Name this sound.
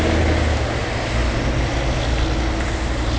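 truck engine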